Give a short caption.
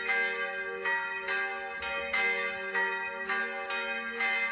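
Church bells swinging and ringing, calling to a service.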